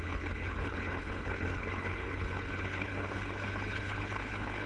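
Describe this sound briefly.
Go-kart engine running steadily at racing speed, heard up close from the kart itself, with wind rushing on the microphone.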